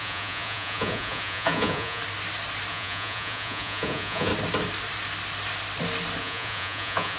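Chicken liver, gizzards and hearts sizzling in a cast iron skillet while a wooden spatula stirs them, scraping and knocking against the pan several times. A steady low hum runs underneath.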